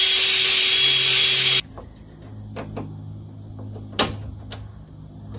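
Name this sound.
cordless drill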